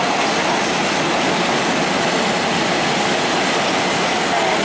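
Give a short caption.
Trains running past close by on the station tracks: the steady, loud rumble and rattle of steel wheels and coaches over the rails, as a diesel railcar set and a train of passenger coaches pass each other.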